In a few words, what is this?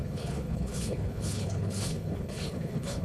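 safety razor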